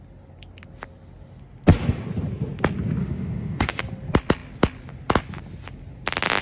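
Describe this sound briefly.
A 16-shot consumer firework firing: a string of sharp bangs at uneven intervals.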